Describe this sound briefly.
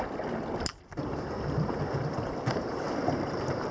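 River water rushing and splashing against an inflatable raft under way, with wind buffeting the microphone.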